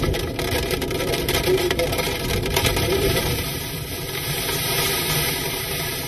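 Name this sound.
wind and rain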